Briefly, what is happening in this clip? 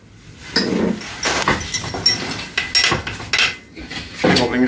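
Metal parts of a Toyota Harrier automatic transmission clinking and clanking as they are handled and set down during teardown: irregular sharp knocks, some with a short metallic ring.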